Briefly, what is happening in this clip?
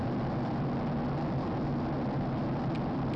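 Passenger airliner cabin noise in flight: a steady loud drone of engine hum and rushing air.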